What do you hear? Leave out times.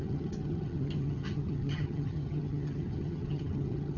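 Airliner cabin noise while taxiing: a steady low rumble from the jet engines and the wheels rolling on the taxiway, with a steady hum running through it.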